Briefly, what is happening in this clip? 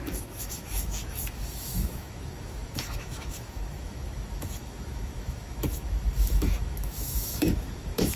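Pen nib scratching and tapping on the surface of a Wacom Cintiq 24 Pro pen display while drawing strokes, faint.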